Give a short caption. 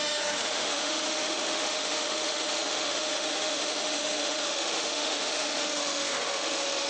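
Hydraulic press block-making machine running: a steady mechanical hum holding two low tones.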